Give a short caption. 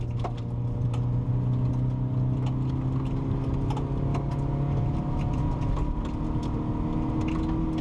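Volvo 940 rally car's engine driven hard on a gravel stage, heard from inside the cabin.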